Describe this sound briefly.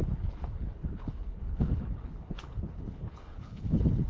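Wind buffeting the microphone in uneven gusts, with irregular footsteps and rustling underfoot.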